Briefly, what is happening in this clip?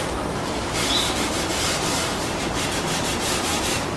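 A cloth rubbed by hand in repeated quick strokes over lauan plywood shelves, typical of wiping on an oil finish.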